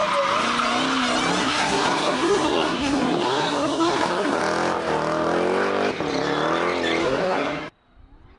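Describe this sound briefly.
Jeep Grand Cherokee Trackhawk's supercharged 6.2-litre V8 running at high revs while its tyres squeal and warble in a burnout.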